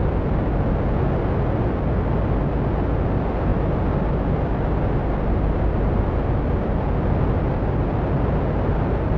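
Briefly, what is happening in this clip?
Loud, steady outdoor ambience: a dense low rumble of noise with no separate events standing out.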